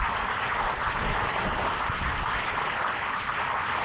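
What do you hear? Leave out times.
Steady hiss of background noise on a narration microphone, with a few faint low thumps and one brief high tick.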